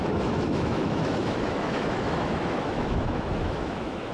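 Ocean surf washing and breaking against jetty boulders, a steady rush, with wind buffeting the microphone. The sound cuts out briefly just before the end.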